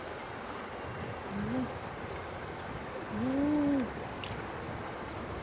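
A woman's voice giving short exclamations of "ui" twice: a brief one about a second in and a longer, drawn-out one about three seconds in, over a steady background hiss.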